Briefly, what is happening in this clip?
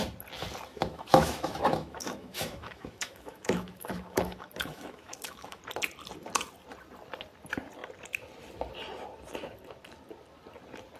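A person eating a mutton curry meal, chewing and biting with irregular wet smacks and clicks of the mouth.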